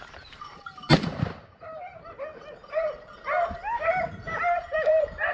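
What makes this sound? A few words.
hunting dogs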